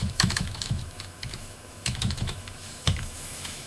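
Typing on a computer keyboard: short runs of quick keystrokes, with a pause of about a second near the middle.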